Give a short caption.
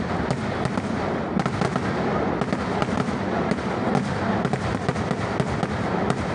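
Kerala temple fireworks (vedikettu): aerial shells bursting overhead in a loud, unbroken barrage of bangs and crackling.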